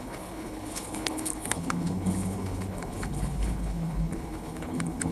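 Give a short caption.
Rabbit chewing hay close to the microphone: a fast, irregular run of small crunching clicks.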